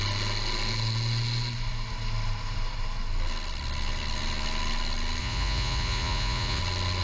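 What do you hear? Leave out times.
Case IH 1455 XL tractor's turbocharged six-cylinder diesel running through a straight-pipe exhaust stack, heard close up from the tractor.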